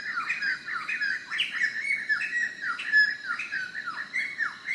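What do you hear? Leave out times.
Several forest birds calling at once.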